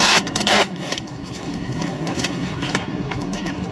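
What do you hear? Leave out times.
Steady low rumble of a train carriage interior.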